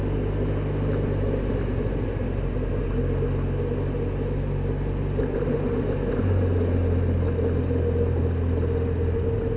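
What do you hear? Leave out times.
Touring scooter's engine running at low town speed, a steady low hum that shifts up and down in pitch a few times as the throttle changes, over a haze of road and wind noise.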